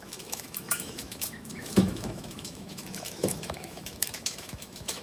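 Muscovy duck egg being cracked and picked open against a metal bowl: light clicks of eggshell, with two sharper knocks about two seconds in and again about a second and a half later.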